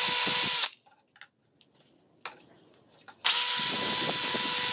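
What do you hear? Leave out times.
Cordless drill running steadily, spinning a small wire wheel brush that scrubs rust off an old steel vernier caliper: a steady motor whine over a loud hiss of bristles on metal.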